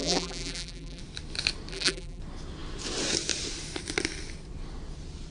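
Hairbrush bristles drawn through long hair close to the microphone: a series of scratchy brushing strokes, a few with sharp crackles.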